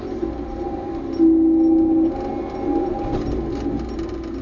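Cat D6K dozer's diesel engine running, heard from inside the cab as the machine works. A louder steady whine rises over it for just under a second about one and a half seconds in.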